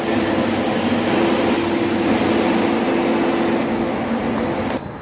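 Machine-shop noise from metal-cutting machine tools running: a loud steady wash of noise with a low held hum, dropping to a lower level a little past four and a half seconds in.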